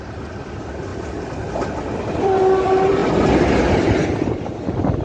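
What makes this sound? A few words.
diesel locomotive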